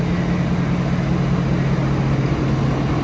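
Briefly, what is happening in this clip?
6.7L Power Stroke V8 turbo diesel idling steadily.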